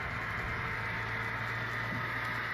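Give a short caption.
Model Union Pacific E-unit diesel locomotives running on a layout, a steady hiss and hum from the sound-equipped engines and their wheels on the track, growing louder as the train approaches.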